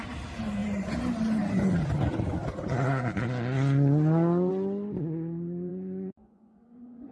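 Rally car engine at full stage pace coming past: the engine note dips, then climbs steeply as it accelerates hard, with one gear change about five seconds in. The sound cuts off suddenly about six seconds in.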